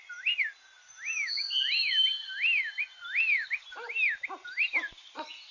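Birdsong: a bird repeats a whistled chirp that rises and falls, about two a second. From about four seconds in, a second bird joins with shorter, lower calls that fall in pitch.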